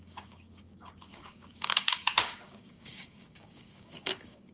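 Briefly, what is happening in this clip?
Protective wrapping sheet rustling and crinkling as it is pulled off by hand, in irregular bursts.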